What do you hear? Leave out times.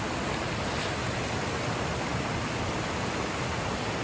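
A creek running steadily over rocks and small cascades: an even rushing hiss.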